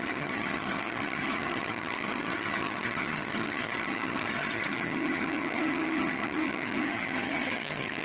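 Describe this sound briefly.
JCB 3DX backhoe loader's diesel engine running under load while the machine works at pulling out bamboo.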